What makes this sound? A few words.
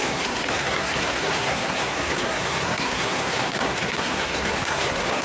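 rain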